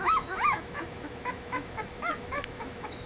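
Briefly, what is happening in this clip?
Newborn Cane Corso puppies, five days old, whimpering and squeaking.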